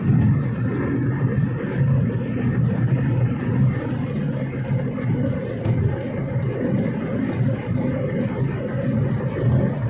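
Road vehicle on the move: a steady engine and road rumble that swells and eases slightly, with a faint steady hum above it.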